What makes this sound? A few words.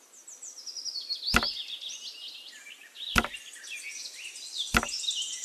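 model wall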